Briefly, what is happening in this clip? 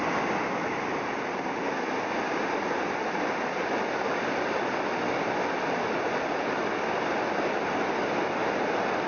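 Steady, loud rushing of a whitewater river pouring over a rocky drop, the river running high with snowmelt and recent rain.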